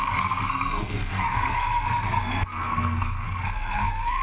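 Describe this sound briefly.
Toyota Soarer drift car engine revving hard, its pitch rising and falling again and again as the car slides through corners, with the tyres squealing almost without a break.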